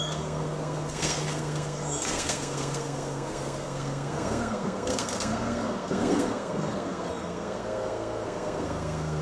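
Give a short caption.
A single-deck bus engine heard from inside the saloon, ticking over with a low steady hum.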